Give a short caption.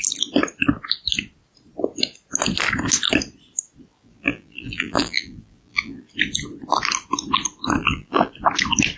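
Close-miked eating of a frozen ice cream bar.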